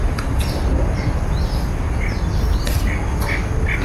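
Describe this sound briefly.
Birds calling in short, repeated high chirps through the whole stretch, over a steady low rumble and a thin, steady high tone.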